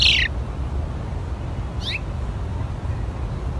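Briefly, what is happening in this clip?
House sparrow chirping: short, high, downward-sliding chirps, some single and some in quick pairs.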